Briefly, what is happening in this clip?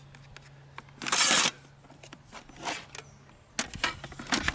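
Thin metal plates of a folding Fennek grill being pulled out and unfolded by hand: sheets sliding, scraping and clinking against each other.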